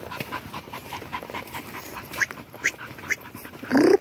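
Dog panting in a quick, even rhythm, with a short, loud rising yelp near the end.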